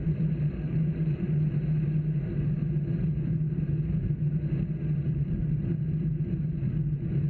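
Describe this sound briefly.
Steady low drone of travel noise from a vehicle moving along a street, picked up by a camera riding on it, holding one pitch throughout.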